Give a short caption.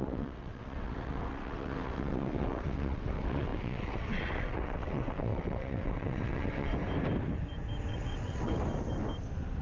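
Wind rushing and buffeting on the microphone, mixed with tyre and road noise, while riding fast at roughly 30 to 60 km/h.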